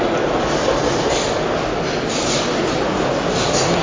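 Steady murmur of a crowded exhibition hall: many voices blurring together with the hall's echo, no single voice standing out.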